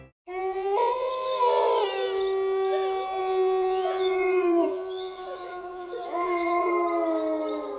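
Wolves howling in chorus: several long howls at different pitches overlap, some sliding down at their ends. They start about half a second in.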